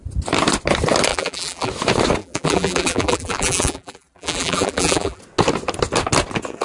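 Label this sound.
plastic pouch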